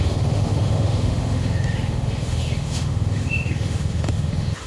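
Low, steady rumble with a few short, faint bird chirps over it; the rumble cuts off suddenly near the end.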